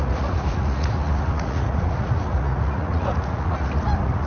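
Steady low wind noise on the microphone, with a few light clicks about a second in and short, faint calls from the geese and ducks a little after three and four seconds in.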